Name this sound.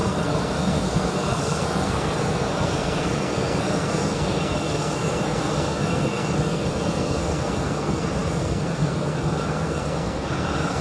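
jet engine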